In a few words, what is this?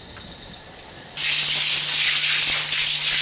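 shower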